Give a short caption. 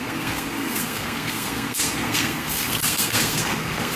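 Clear plastic sticker sleeves and paper card stock being handled and sorted by hand: rustling and crinkling with sharp clicks and taps at irregular intervals.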